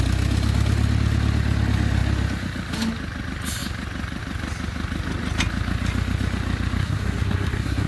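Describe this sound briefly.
Small tractor's engine running as it pulls a plough through garden soil, its level dropping and coming back up a few times, with a few brief knocks.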